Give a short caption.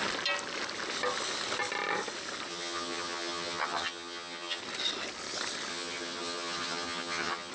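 Braised short ribs and vegetables sizzling and bubbling in a cast-iron cauldron. Metal tongs clink and scrape against the pot again and again as the meat is stirred and lifted out.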